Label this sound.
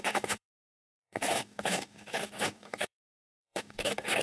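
marker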